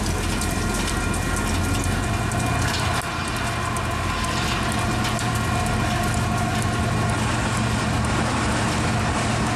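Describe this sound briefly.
Freight train passing close by.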